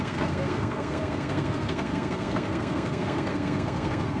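Bucket-chain dredger running: its large diesel engine drones steadily, with the chain and buckets rattling as they dig and carry clay.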